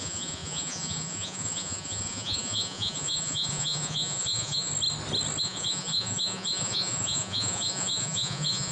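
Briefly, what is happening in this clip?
Forest insect chorus: a steady high drone.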